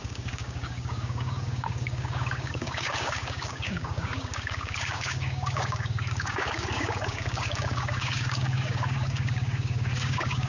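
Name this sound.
water splashing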